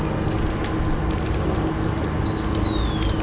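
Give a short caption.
Water dripping from a handful of soaked hickory wood chips back into a bucket of water: a scatter of small, irregular drips.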